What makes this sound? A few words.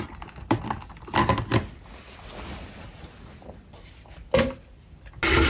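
water tap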